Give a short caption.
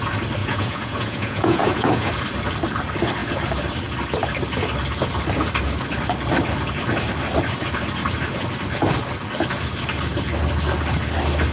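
Steady faint hiss with a few sharp clicks and light knocks from a cardboard shipping box being handled.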